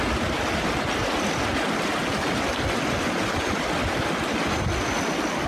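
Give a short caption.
Shallow rocky mountain creek running steadily over stones: an even rushing of water.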